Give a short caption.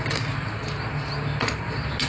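Kitchen knife slicing ginger and onion on a plastic cutting board.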